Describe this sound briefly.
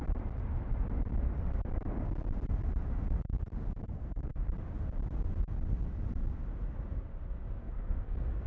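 Boeing 767-300 twin jet engines at takeoff thrust: a loud, deep rumble with no clear tone.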